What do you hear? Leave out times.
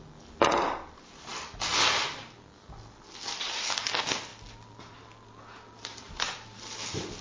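Clear plastic protective film being peeled and pulled off a metal poster, crackling in several separate bursts.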